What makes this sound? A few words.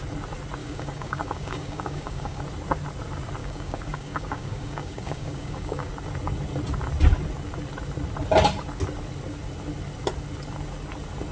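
knife chopping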